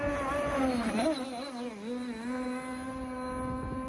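Zen 32cc two-stroke petrol engine of an RC speedboat running at speed. Its pitch wobbles and dips between about one and two and a half seconds in, then holds steady.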